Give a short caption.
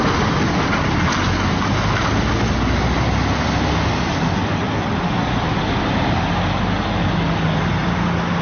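Heavy diesel lorries, MAN and Scania trucks, driving past one after another at low speed. Engines pull under load over steady tyre and road noise.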